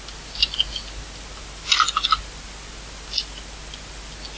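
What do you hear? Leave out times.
Computer keyboard being typed on: faint, irregular key clicks in short clusters.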